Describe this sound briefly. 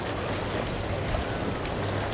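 Motor yachts under way: a low steady engine hum under the rush of bow wash and surf, with wind buffeting the microphone.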